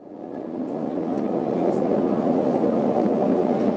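Cabin roar of a jet airliner rolling out on the runway just after touchdown, with the ground spoilers raised: engine and runway rumble heard from inside the cabin. It fades in over the first second and a half, then holds steady and loud.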